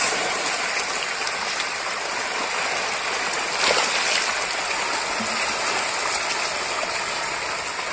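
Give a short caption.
A mass of pangasius (patin) catfish splashing and thrashing at the water surface in a feeding frenzy over floating feed, a steady churning, gushing water noise.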